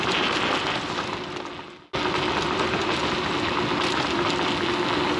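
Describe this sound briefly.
Riding noise from an Inmotion RS electric scooter at speed: steady rushing wind and tyre hiss, with a faint steady hum under it and a couple of small knocks.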